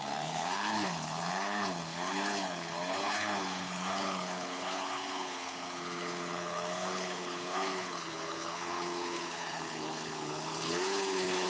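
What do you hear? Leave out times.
3W 56iB2 twin-cylinder two-stroke petrol engine of a Wild Hare Edge RC aerobatic plane in flight.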